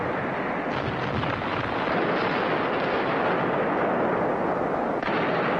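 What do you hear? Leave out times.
Continuous battle noise of explosions and gunfire.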